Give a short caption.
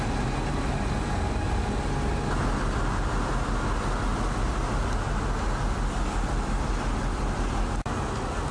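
Steady, loud traffic and vehicle noise.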